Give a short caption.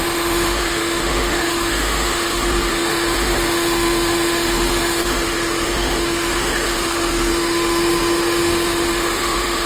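Handheld hair dryer running steadily: a constant motor whine over rushing air.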